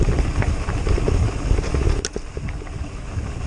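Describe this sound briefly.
Wind buffeting the microphone and the tyres of a mountain bike rolling over a dirt and gravel track, a steady rumble that rises and falls with the ground.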